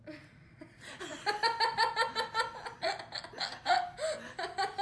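A woman and a boy laughing hard together in rapid ha-ha bursts, starting about half a second in.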